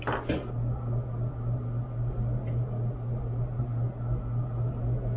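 A steady low hum with a faint even hiss, and one brief short sound just under a second in.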